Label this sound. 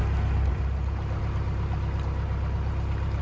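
boat engine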